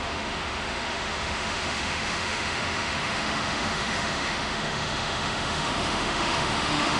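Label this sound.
dump truck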